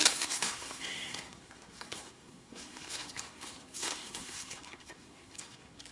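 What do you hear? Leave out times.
Paper crinkling and rustling in the hands as a gift is unwrapped and its papers are unfolded, in irregular short bursts.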